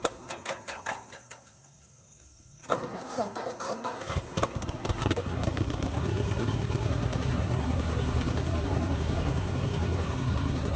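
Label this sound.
tractor engine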